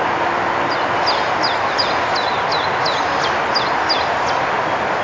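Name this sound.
bird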